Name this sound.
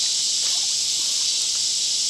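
insects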